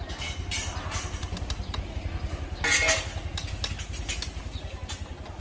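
Street traffic heard from a moving bicycle: a steady low rumble of wind and road noise on the microphone, with scattered clicks and a brief louder sound about two and a half seconds in.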